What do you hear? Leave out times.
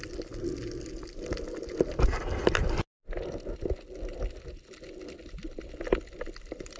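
Water sloshing and gurgling around a diver's camera as it moves at the surface and under water, swelling and fading irregularly.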